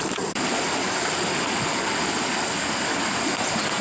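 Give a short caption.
Outdoor insect chorus.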